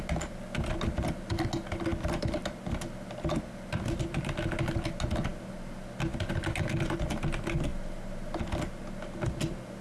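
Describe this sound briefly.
Computer keyboard keys clicking in uneven runs of typing, with short pauses between runs, over a faint steady hum.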